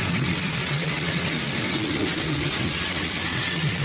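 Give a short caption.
Nissan Patrol Y61's ZD30 four-cylinder turbodiesel engine revving up and down under load as the lifted 4x4 churns through deep mud and ice.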